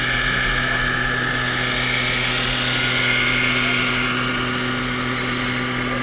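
Simulated diesel truck engine running steadily from the sound module of a large-scale RC semi truck, a constant engine hum.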